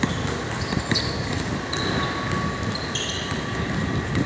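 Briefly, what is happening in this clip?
Basketball bouncing on an outdoor concrete court during a game, with a few short high squeaks, over a steady low background noise.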